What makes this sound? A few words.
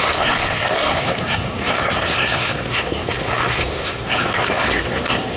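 water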